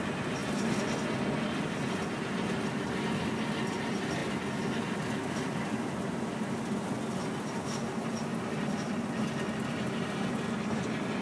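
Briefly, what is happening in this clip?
Inside the cabin of a 1968 GMC PD-4903 coach cruising on the highway: its Detroit Diesel two-stroke V8 runs steadily under a haze of road and wind noise.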